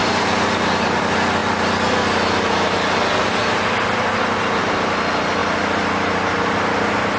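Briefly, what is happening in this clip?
Loud machinery engines running steadily.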